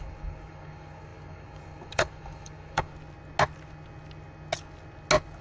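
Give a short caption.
A spoon knocking and clinking against a mixing bowl while stirring chicken salad.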